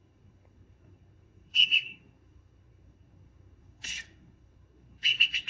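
Cockatiel chirping. A loud chirp about one and a half seconds in, a softer, harsher call about three and a half seconds in, then a quick run of about six chirps near the end.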